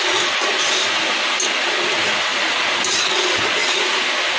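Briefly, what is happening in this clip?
Semolina being stirred into boiling water in a metal kadhai: a steady hiss from the boiling pan, with a few sharp clicks of the spoon against the pan.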